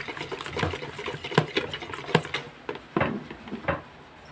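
Wire whisk beating raw eggs in a bowl: a fast, rattling run of clicks from the wires against the bowl that stops about two seconds in, followed by a couple of single louder knocks.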